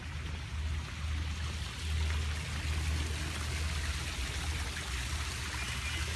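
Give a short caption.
Small garden waterfall splashing over rocks into a koi pond: a steady rush of falling water that grows louder, holds.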